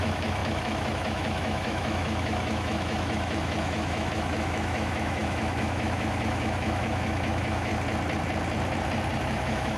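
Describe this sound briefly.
Mercedes-Benz 917 truck's inline diesel engine idling steadily with its valve cover off, after its valves have been adjusted.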